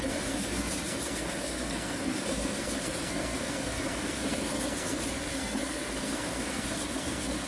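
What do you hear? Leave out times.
Shallow mountain stream running over rocks, a steady rushing of water.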